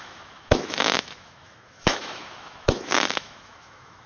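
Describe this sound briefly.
Canyon Blaster multi-shot fireworks cake firing a continuous sequence of shots.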